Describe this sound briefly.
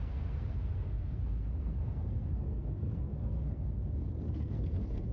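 Volcanic eruption: a deep, steady rumble with a hiss above it.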